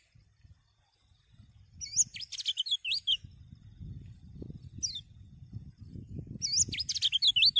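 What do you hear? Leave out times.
Kecial kuning (yellow white-eye) cage bird singing fast twittering phrases of quick up-and-down whistled notes: two short bursts, a single note.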